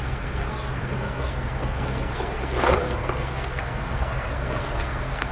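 Honeybees buzzing around an open hive over a steady low background hum, with a single sharp click about two and a half seconds in as the propolised queen excluder is worked free.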